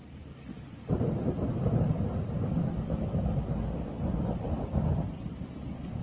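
Thunder from a nearby lightning strike: a loud, sudden clap about a second in, then a deep rumble that rolls on for several seconds.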